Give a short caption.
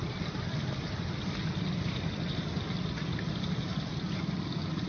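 Hot oil sizzling steadily around battered bananas deep-frying in a wok, under a steady low rumble.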